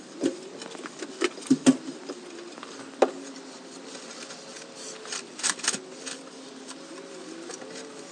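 Cotton rag rubbing over a freshly finished wooden board as the excess first coat of wipe-on varnish-oil finish is wiped off, with scattered light knocks and taps as the boards are handled on the bench.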